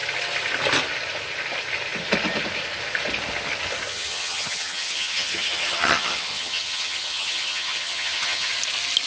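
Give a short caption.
Whole fish sizzling as they fry in oil in a pan.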